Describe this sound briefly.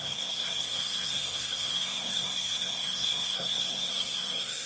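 Turbo torch flame hissing loudly and steadily, with a high whistling tone over the hiss, as it heats a fluxed copper pipe fitting for soft soldering.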